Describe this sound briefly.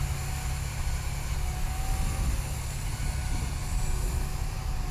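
Blade 180 CFX electric RC helicopter flying at a distance: a thin, steady whine from its motor and rotor that wavers a little in pitch as it manoeuvres, over a louder steady low rumble.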